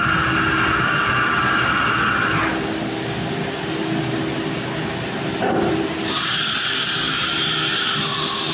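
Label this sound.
CNC router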